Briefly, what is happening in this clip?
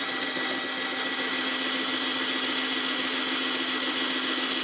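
Old 7.2-volt cordless drill spinning a trolling-motor propeller in the water as a makeshift outboard: a steady electric-motor and gear whine under load.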